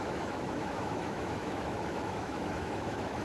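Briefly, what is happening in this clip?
Nyahururu Falls pouring, heard from close below: a steady roar of falling water.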